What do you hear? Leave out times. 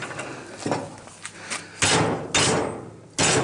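Hammer blows on a 10 mm steel rod clamped in a bench vise, bending the rod into a hook.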